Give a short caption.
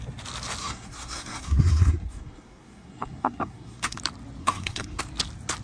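Chickens foraging close by, with a long run of quick sharp clicks and taps from pecking and scratching at dry grass.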